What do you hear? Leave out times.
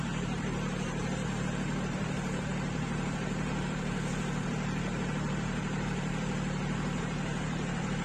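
Motorboat engine running steadily under way, a constant low hum.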